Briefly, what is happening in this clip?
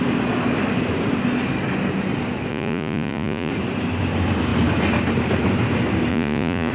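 Double-stack intermodal well cars of a freight train rolling past: a steady, loud rumble and clatter of steel wheels on the rails, with a clickety-clack over the rail joints.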